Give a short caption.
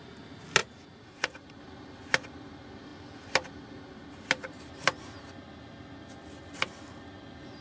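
Kitchen knife slicing zucchini, squash and tomatoes into thin rounds, each cut ending in a sharp tap on the cutting board.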